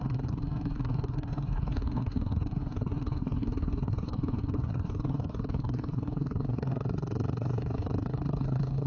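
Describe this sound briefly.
2021 Husqvarna 701 Supermoto's single-cylinder engine running through its Wings aftermarket exhaust while the bike is ridden.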